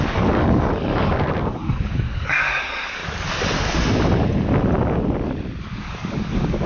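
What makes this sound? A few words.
ocean waves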